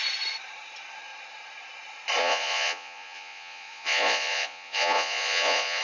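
Factory-fitted sound decoder of a Roco HO-scale DB class 038 steam locomotive model playing steam exhaust through its speaker: a brief hiss at the start, then chuffs that begin widely spaced and come faster, the power strokes of the cylinders as the model pulls away.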